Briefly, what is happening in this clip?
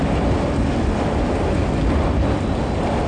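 Heavy rain falling together with the steady rumble and clatter of a Union Pacific freight train's autorack cars rolling past on the rails. A few brief, faint high-pitched squeals come through.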